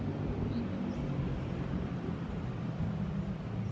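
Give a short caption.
Road traffic: motorcycle and other vehicle engines running past in a steady low drone whose pitch shifts as the bikes go by.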